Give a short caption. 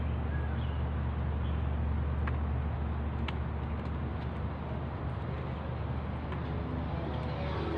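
Steady outdoor background rumble and hiss picked up by a phone while walking along a paved path.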